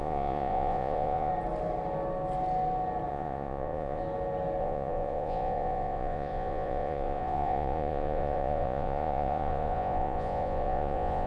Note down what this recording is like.
Inside the center hall of the bridge. The sound of a mechanic installation by the artist group "Therapeutische Hörgruppe Köln" during the Brueckenmusik 2013. soundmap nrw - social ambiences, art spaces and topographic field recordings/